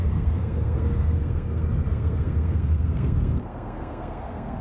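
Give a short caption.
Road noise inside a moving car at freeway speed: a loud, steady low rumble of tyres and engine.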